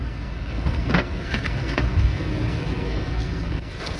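Low steady motor rumble with a few light clicks and knocks about a second or two in.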